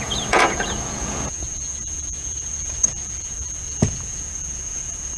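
A few short bird chirps and a single sharp knock about half a second in, then a steady high-pitched insect chorus carries on, broken only by two faint clicks.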